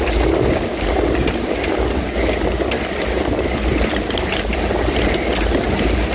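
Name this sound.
bicycle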